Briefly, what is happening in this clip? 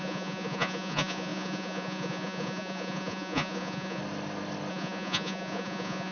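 Microwave oven running with a steady hum while microwave popcorn starts to pop.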